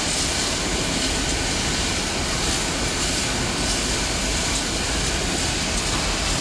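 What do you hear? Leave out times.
Freightliner Class 66 diesel locomotive.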